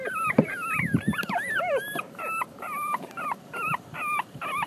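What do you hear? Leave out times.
Two-week-old Boston Terrier puppies whimpering and squeaking.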